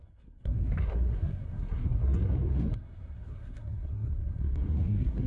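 Wind buffeting the microphone on an open fishing boat at sea: a loud, low rumble that jumps up about half a second in and eases a little past the halfway point, with a few sharp clicks.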